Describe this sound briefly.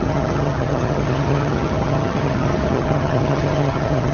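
Boat under way at sea: a steady low engine rumble mixed with the rush of water and wind, with a thin whine that fades in and out.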